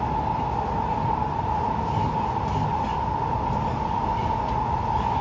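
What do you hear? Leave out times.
Kawasaki–Nippon Sharyo C751B metro train heard from inside the carriage, its traction motors whining as it accelerates.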